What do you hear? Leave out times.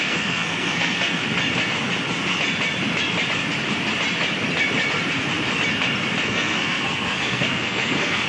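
Passenger coaches of an express train passing at speed close by: the steady, loud sound of the coaches' wheels running over the rails on a stretch of very weak track.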